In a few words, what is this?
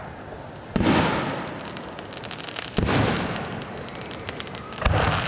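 fireworks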